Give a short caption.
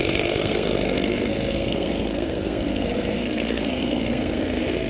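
Stihl chainsaw cutting into a tree trunk at high revs, its pitch wavering under the load of the cut.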